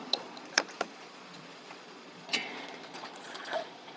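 Several faint, scattered clicks and light taps from hands and small tools working on a circuit board during desoldering, over a low hiss.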